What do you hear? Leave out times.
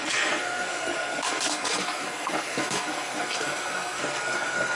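Homemade motorized TV lift running steadily as it lowers a flat-screen TV into its cabinet, a steady mechanical whine. About half a dozen sharp clicks and knocks come through it.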